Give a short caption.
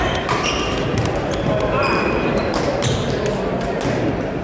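Badminton rally in a gymnasium: repeated sharp racket strikes on the shuttlecock and sneakers squeaking on the hardwood floor, over indistinct voices echoing in the hall.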